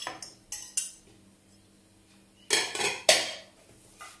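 Metal fork clinking and scraping on a ceramic plate, a few quick clinks in the first second; about three seconds in, a louder clatter of dishes with one sharp knock as the plate is handled and set down.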